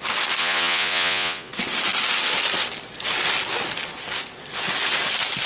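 Plastic bubble wrap crinkling and crackling in a run of bursts as hands pull it back and handle it.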